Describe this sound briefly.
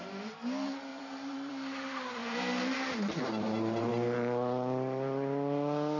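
Peugeot 208 rally car's engine revving hard under acceleration.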